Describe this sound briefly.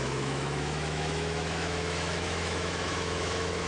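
HMT 6522 tractor's diesel engine being driven hard.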